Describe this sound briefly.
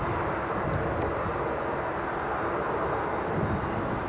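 Douglas DC-8-70's four CFM56 turbofan engines running at taxi power as the jetliner taxis past: a steady jet noise with a constant low hum through it.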